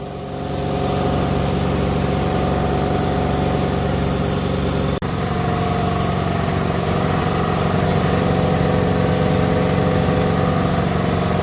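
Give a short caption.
Two Ingersoll Rand electric piston air compressors starting up and running steadily, pumping their tanks up from empty.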